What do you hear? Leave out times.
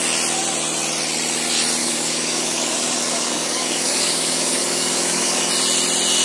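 Sonalika 750 tractor's diesel engine running hard and steady under heavy load, with the hiss of its rear tyres churning dry soil.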